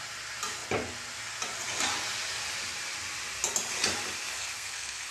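Broccoli sizzling as it stir-fries in a metal kadai, with a steady frying hiss. A metal spatula scrapes and knocks against the pan about once a second as the vegetables are tossed.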